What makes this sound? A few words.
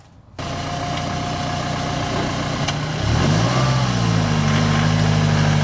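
van engine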